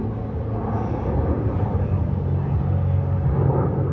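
An FG-1D Corsair's radial engine and an F/A-18F Super Hornet's jet engines droning together as the pair fly past in formation: a steady low rumble with a low, even hum underneath.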